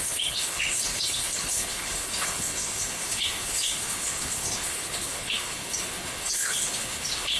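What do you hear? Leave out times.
Eggplant slices frying in hot oil in a frying pan.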